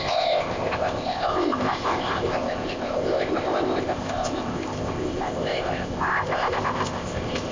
Av H. Colegio Militar, Bosque de Chapultepec I Secc, Ciudad de México, CDMX, México - Vendedores del Bosque de Chapultepec
Caminata entre los puestos del Bosque de Chapultepec, justo afuera del zoológico. Domingo 15hrs.
Ciudad de México, CDMX, Mexico, 29 July, 15:00